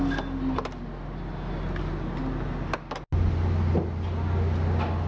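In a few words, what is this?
car engine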